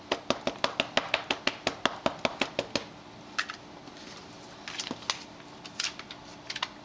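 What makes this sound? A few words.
rubber stamp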